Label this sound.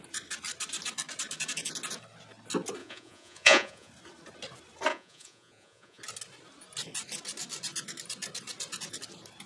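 brake rotor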